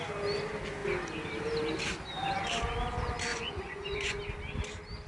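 Birds chirping in quick, short calls, over a faint held tone that slowly bends up and down in pitch.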